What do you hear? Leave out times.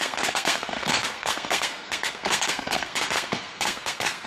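Sustained small-arms gunfire: many rifles firing rapidly at once in a dense, continuous crackle of shots.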